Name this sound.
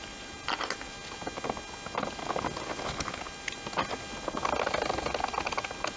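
hand tool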